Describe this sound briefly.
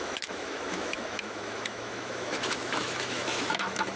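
Steady rush of a flowing river.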